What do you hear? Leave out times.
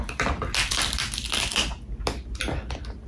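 Snow crab shells cracking and crunching as they are broken apart.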